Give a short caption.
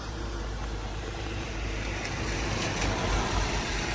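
Road traffic on a wet, flooded road.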